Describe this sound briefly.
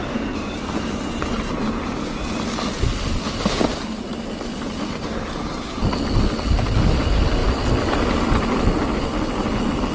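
Wind buffeting the microphone of an action camera on a moving mountain bike, with rolling noise and scattered knocks from the bike over the trail.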